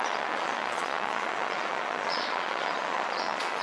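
Steady street noise of a vintage-style trolley streetcar running along in-street rails amid traffic, with a few short high chirps.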